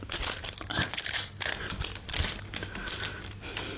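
Sticky tape being torn and crinkled as it is wrapped around a wooden skewer at a balloon's knot, a run of irregular crackles and snaps.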